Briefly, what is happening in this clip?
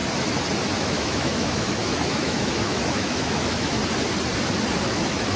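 Steady rush of flowing stream water.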